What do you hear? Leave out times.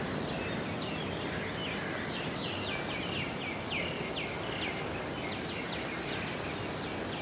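Outdoor night ambience: a steady hiss with many short, high chirps or calls scattered throughout, some coming in quick clusters.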